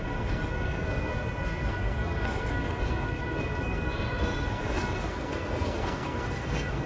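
Freight cars, covered hoppers and then tank cars, rolling past on the rails: a steady rumble of wheels with some clickety-clack from the track, and a steady high whine held over it.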